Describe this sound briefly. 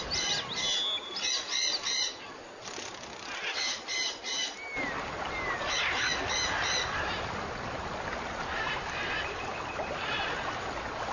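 Bird calls.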